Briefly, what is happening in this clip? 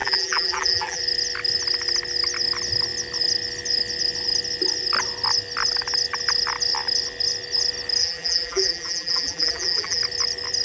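Night chorus of frogs and insects at a waterhole: a fast pulsing high-pitched trill that runs on steadily over a constant high tone.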